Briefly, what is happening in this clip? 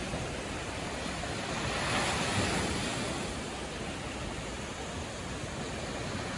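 Sea surf breaking on a sandy beach.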